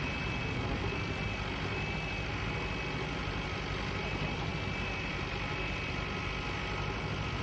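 Small farm tractor's diesel engine running steadily under load with an even low throb, hauling a loaded trolley through deep mud.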